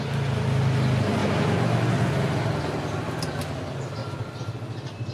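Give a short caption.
Passing motor-vehicle engines, droning as they swell and fade.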